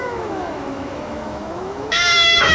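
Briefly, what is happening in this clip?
A domestic cat gives one drawn-out meow.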